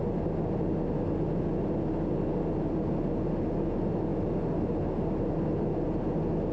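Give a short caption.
Steady cabin drone of the Daher TBM 960's turboprop engine and propeller in flight, heard from inside the cockpit. It is even and unchanging, a low hum with a few steady tones in it.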